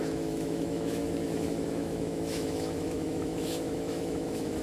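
Small two-stroke chainsaw engine running steadily at an even speed, without revving or cutting.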